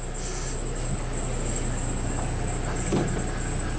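Steady low hum under an even background hiss, with a faint high-pitched whine throughout; only a brief soft sound about three seconds in breaks it.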